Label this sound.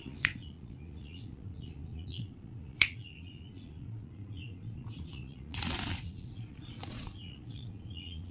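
parakeet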